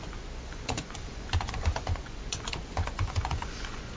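Computer keyboard being typed on: a couple of keystrokes about a second in, then a quicker run of key clicks from about a second and a half until near the end.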